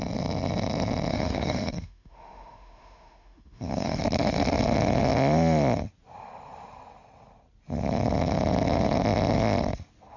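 A sleeping ginger cat snoring: three long snores about four seconds apart, with quieter breaths between them, the middle snore ending in a short whistle.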